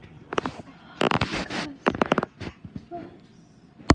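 Clicks, knocks and rustling from a phone being handled and moved about over bedding, with short bursts of noise that are probably a child's voice or breath close to the microphone.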